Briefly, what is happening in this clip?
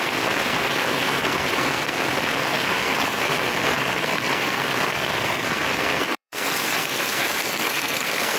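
Steady rain falling and pattering on surfaces, an even hiss without pauses.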